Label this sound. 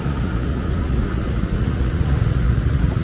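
paving machine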